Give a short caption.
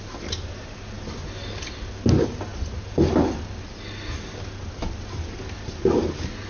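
Wooden spoon stirring a thick sesame-and-hazelnut paste in a large aluminium pot.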